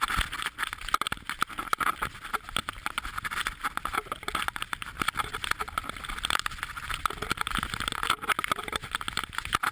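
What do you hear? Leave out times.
Mountain bike running fast down a rough, stony dirt trail: a continuous irregular clatter and rattle of the bike jolting over rocks and bumps, with the hiss of tyres on gravel.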